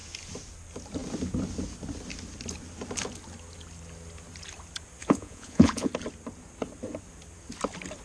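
Scattered knocks and clicks of fishing gear being handled aboard a plastic fishing kayak, with a few sharp ones clustered past the middle, the loudest a little past halfway, over a steady low rumble.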